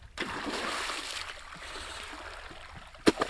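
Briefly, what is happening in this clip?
A hooked barramundi thrashing and splashing at the surface beside the boat.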